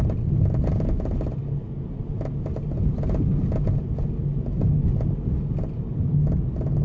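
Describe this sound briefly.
Car driving at road speed: a steady low rumble of engine and tyres, with a few small knocks scattered through it.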